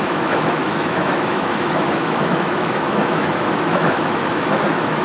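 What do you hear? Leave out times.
Cabin noise of an Amagi Railway diesel railcar under way: a steady rumble of the engine and the wheels running on the track.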